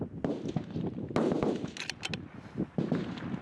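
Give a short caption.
Rifle shots from several F-Class rifles on a 600-yard firing line, about a dozen cracks at irregular intervals, each trailed by an echo.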